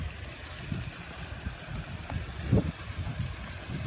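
Wind rumbling on a handheld phone's microphone outdoors, uneven and low, with soft handling bumps, one a little louder near the three-second mark.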